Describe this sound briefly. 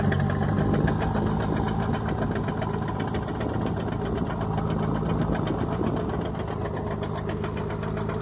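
Massey Ferguson tractor on crawler tracks, its diesel engine running steadily under load while it drags a rotavator through a flooded rice paddy.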